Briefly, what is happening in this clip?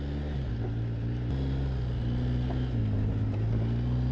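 Quad bike (ATV) engine running steadily under way, its note stepping up and down a few times as the speed changes.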